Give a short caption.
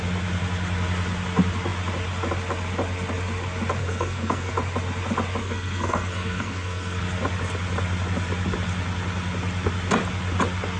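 Scattered light clicks and knocks of hard plastic as gloved hands handle the opened vacuum cleaner housing.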